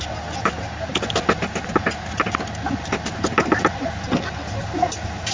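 Chef's knife chopping green peppers on a wooden cutting board: sharp, uneven knife taps about twice a second. In the second half there is a scraping sound of the wooden cutting board.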